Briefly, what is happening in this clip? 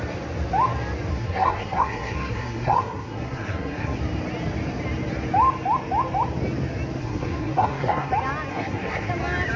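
A vehicle engine running at low speed, mixed with crowd voices. Over it come repeated short, rising chirps, two to four in quick succession.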